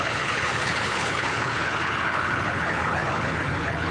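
Police van's engine idling close by: a steady running noise with a low hum underneath.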